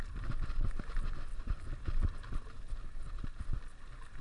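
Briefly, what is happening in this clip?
Mountain bike being ridden over rough cross-country trail: a steady low rumble from the tyres, with frequent knocks and rattles as it goes over bumps.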